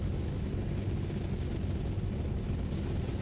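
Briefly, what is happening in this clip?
Ligier X-Pro's 505 cc two-cylinder diesel engine running under load while driving, heard from inside the cab.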